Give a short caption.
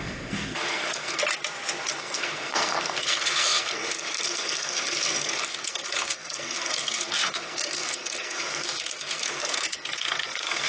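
Many small clicks, taps and rattles of plastic and metal computer parts being handled inside an open desktop PC case as connectors are unplugged and components taken out.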